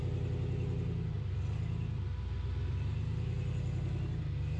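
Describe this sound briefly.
Rock buggy engine pulling at low, steady revs on a steep climb.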